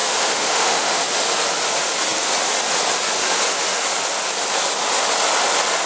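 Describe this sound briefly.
JetCat PHT2 shaft turbine of a radio-controlled scale Alouette II helicopter running in flight: a steady jet whine with a thin high tone over a rushing noise.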